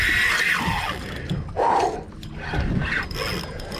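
Spinning reel being cranked against a heavy fish, its gears giving a rough mechanical whirring and clicking. There is a short, louder burst about two seconds in.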